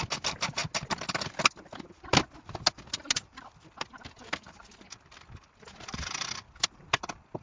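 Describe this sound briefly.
A hand blade scraping and clicking at the edge of a van's roof vent opening as the cut edge is cleaned up.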